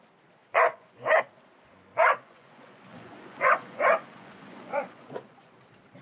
Ardnamurchan Point, Highlands, UK - Unexpected company
On my way to Corrachadh Mor (the little-known westernmost point of Great Britain) I stopped by the nearby lighthouse where two unaccompanied border collies greeted me. No one else was around at the time, and the two dogs followed me around for the rest of the day. We played some fetch and I shared my lunch, it was nice to not be so alone in such an isolated place. I never did find their owners (if they had any), at the end on the way back to my camp site they followed me for quite some time before running off somewhere else. In this recording they were barking at the water for some reason.